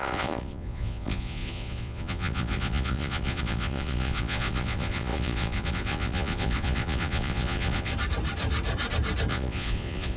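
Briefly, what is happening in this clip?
Scrunched aluminium foil, wet with Coca-Cola, scrubbed rapidly back and forth on a rusty chrome-plated BMX wheel rim, a fast even rasping rhythm that is lifting the rust. Before the scrubbing starts there are a few sharp knocks as the wheel is handled.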